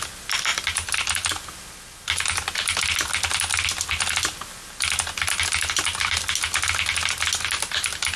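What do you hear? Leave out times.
Typing on a Leopold FC750R keyboard with clicky Cherry MX Blue switches whose springs have been lubricated.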